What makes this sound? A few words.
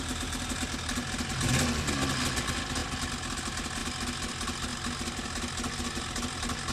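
snowmobile engine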